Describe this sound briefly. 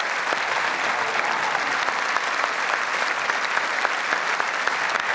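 Large audience applauding steadily, a dense, even patter of many hands clapping, after an award acceptance speech.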